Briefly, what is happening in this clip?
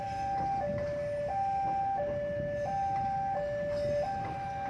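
Indonesian railway level-crossing alarm sounding its alternating high-low two-tone, over the rumble of passenger coaches rolling past on the track.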